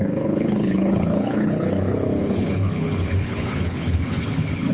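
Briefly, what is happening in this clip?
Small motor scooter engines rising and falling in pitch as they ride past through floodwater, over the steady hiss of very heavy rain.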